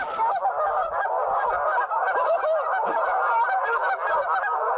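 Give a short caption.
A large flock of geese honking steadily without a break.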